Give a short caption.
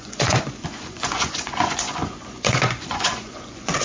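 Kitchen tongs lifting cooked chicken wings off a wire cooling rack and dropping them into a plastic mixing bowl.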